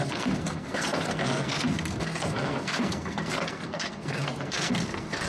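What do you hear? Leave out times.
Flatbed tow truck's engine running steadily while its steel bed is jerked and shaken to make a car that has no key and won't go into neutral slide down the soaped deck.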